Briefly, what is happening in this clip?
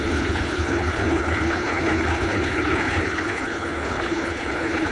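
Electric locomotive and a long train of freight tank wagons passing by on the rails.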